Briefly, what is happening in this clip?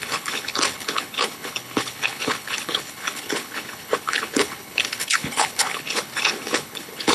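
Close-miked eating sounds: chewing and crisp crunches of a spicy papaya salad meal, in scattered short bites.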